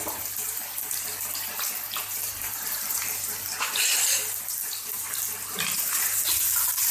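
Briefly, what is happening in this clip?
Chopped onions sizzling in hot oil in a metal wok, frying toward light brown, over a steady low hum.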